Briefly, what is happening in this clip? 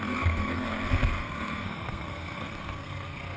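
Honda CRF four-stroke single-cylinder dirt bike engine running at part throttle, with wind noise, heard from the rider's helmet.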